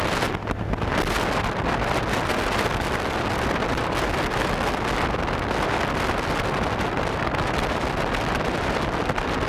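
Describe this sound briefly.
Wind buffeting the microphone of a camera mounted on a moving Honda CB150F motorcycle: a steady low rushing noise with the bike's riding sound blended into it.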